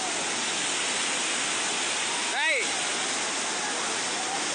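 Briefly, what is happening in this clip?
Waterfall in full spate with rainy-season floodwater, a loud, steady rush of falling water.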